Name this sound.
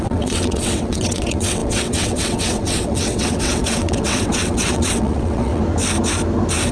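spray can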